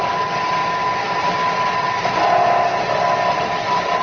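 Thermomix TM6 food processor blending a batch of hummus: a steady motor whine with one tone held level.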